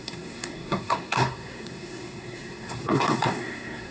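Clear acrylic stamp block and hard plastic Stamp-a-ma-jig positioning tool knocking and clicking against each other and the tabletop as the stamp is lined up: a sharp knock about a second in, a quick run of clicks about three seconds in, and another click near the end.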